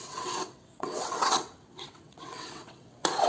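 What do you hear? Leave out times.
Perforated metal ladle stirring and scraping thick semolina halwa around a metal kadhai, in a string of irregular scraping strokes. The halwa has cooked down to its finished, thick consistency.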